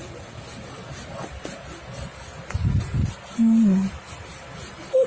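Soft handling noise with a couple of low thumps about halfway through, then a short hummed voice sound that steps down in pitch, and a brief higher voice sound near the end.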